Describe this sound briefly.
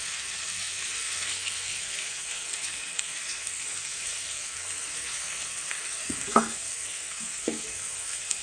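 Small bommidayilu fish frying in oil in a metal pan with salt and chilli powder.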